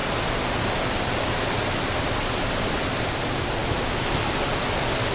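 Steady, even rushing of river water, mixed with rain falling.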